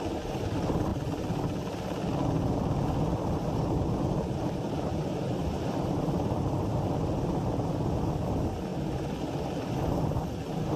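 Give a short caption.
Helicopter hovering overhead on a long line: steady, loud rotor and engine noise.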